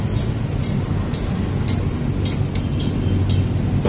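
Small brass hose fittings of a pressure washer clicking and clinking lightly as they are handled, in a string of short ticks with a sharper one about four seconds in, over a steady low rumble.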